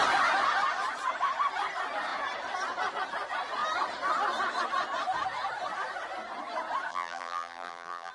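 Audience laughter, many voices at once, starting abruptly and slowly fading away near the end.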